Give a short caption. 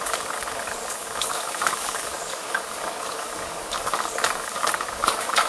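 E-bike tyres rolling over a rough trail surface.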